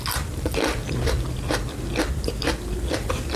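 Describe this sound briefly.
Close-miked chewing of a mouthful of spicy fried rice.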